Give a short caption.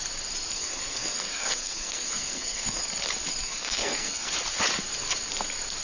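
A steady high insect chorus, typical of crickets, with scattered soft rustles and taps from a rope being handled and pulled.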